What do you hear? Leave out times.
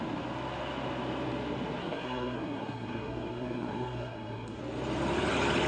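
Cat D6K2 LGP crawler dozer's diesel engine running under load, its pitch rising and falling as the machine works.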